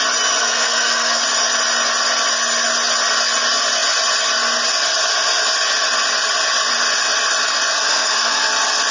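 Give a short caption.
Small 7-inch wet tile saw running steadily, its diamond blade cutting notches into subway tile.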